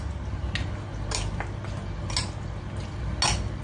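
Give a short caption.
Metal spoon clinking against a ceramic bowl while mixing pork spare ribs in their marinade.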